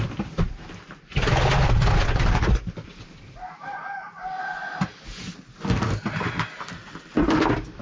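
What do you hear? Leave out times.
A rooster crowing among chickens.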